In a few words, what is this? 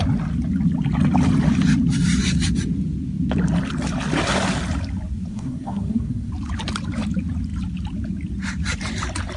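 fish splashing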